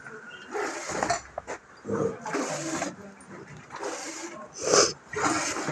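Hand milking of a buffalo: milk squirting from the teats into a steel pail in short spurts, about one a second.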